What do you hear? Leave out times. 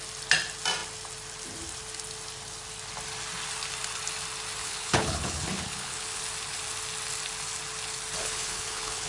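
Sliced mushrooms and onions sizzling in a frying pan.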